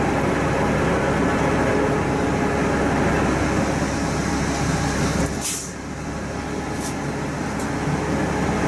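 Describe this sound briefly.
A bus running, a steady mix of engine and road noise.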